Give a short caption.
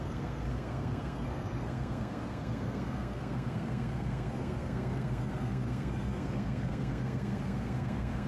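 Bürkle LFC 1600 roll-to-roll UV roller coating line running: a steady, even machine noise with a low hum underneath, the line feeding film at five linear meters per minute.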